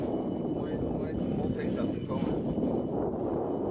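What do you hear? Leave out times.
Wind and sea rush on an open fishing boat with faint voices.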